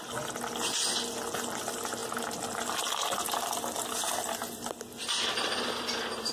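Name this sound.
spoon and pan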